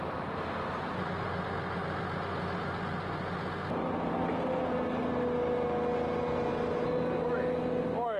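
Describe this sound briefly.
Diesel engine and hydraulics of a Doosan crawler excavator running steadily while it digs out a ditch, with a whine whose pitch shifts a little as the arm works.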